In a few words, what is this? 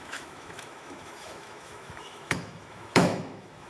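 meat cleaver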